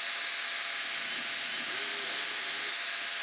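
A steady hiss, with a DeWalt cordless drill faintly spinning up about a second in and running at a steady pitch for about a second as it bores a pocket hole through a pocket-hole jig.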